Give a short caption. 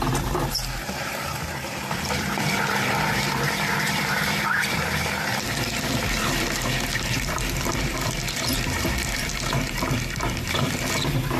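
Electric meat grinder running with a steady motor hum while its auger crushes coloured eggs, the shells crackling and crunching through the plate.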